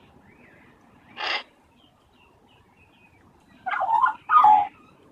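Young Australian magpie calling close by. First there are faint chirps, then a single short harsh call about a second in, and near the end two loud, wavering, whiny squawks that slide up and down in pitch.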